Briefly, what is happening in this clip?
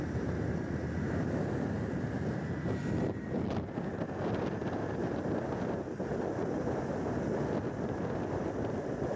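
Motorcycle ridden at speed, heard from the rider's seat: the engine running under way with wind rushing over the microphone.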